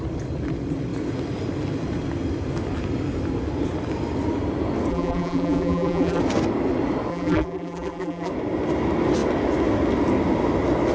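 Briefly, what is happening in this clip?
Light rail tram running close by.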